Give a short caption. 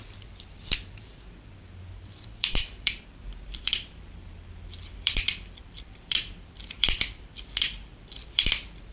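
Sharp metallic clicks from the action of a Pietta 1860 Colt Army black-powder revolver as its hammer is thumbed back and the cylinder turns.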